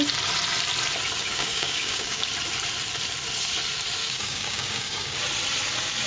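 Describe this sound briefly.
Spice-coated small fish frying in hot oil in a metal karahi: a steady sizzle as the fish are laid in one by one.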